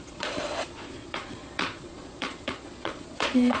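A white spatula tapping and scraping against an aluminium sheet pan as a layer of rice and topping is spread and pressed flat: about nine sharp clicks at uneven intervals. A short hummed word comes near the end.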